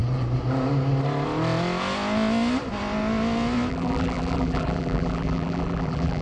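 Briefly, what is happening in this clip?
Race car engine heard from inside an open cockpit.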